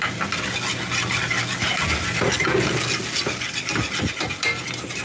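Slotted metal spatula stirring and scraping a flour-and-milk gravy around a cast-iron skillet as it thickens, with irregular scrapes and clicks of metal on the iron pan.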